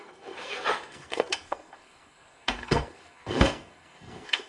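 A few separate knocks and clatters of things being handled and set down on a workbench while a work light is moved into place.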